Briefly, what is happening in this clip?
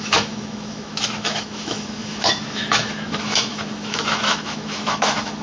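Stiff cardstock papercraft pieces being handled and fitted together on a tabletop: scattered light taps and clicks with some soft rubbing, over a faint steady hum.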